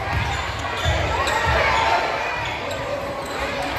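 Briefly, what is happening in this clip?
Basketball bouncing on a hardwood gym floor as it is dribbled up the court.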